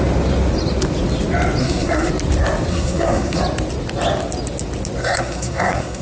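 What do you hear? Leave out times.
Tabby cat eating wet cat food close up.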